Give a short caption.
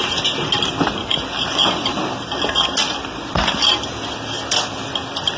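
Soft, irregular rustling and patting as handfuls of boiled basmati rice are spread by hand across a metal pot.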